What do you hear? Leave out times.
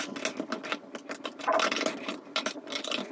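Plastic Lego bricks clicking and rattling as pieces are sorted from a loose pile on the tabletop and snapped together. The clicks come in short irregular clusters over a faint steady hum.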